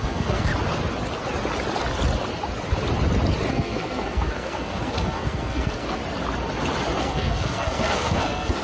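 Shallow sea water lapping and sloshing, with wind buffeting the microphone and a few splashes near the end.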